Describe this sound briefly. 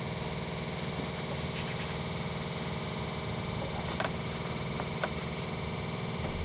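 A steady low mechanical hum, engine-like, with a handful of short light taps and knocks from hands and a towel working over a truck cab floor.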